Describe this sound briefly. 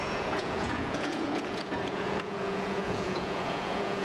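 Injection moulding machine running an automatic flip-top cap mould.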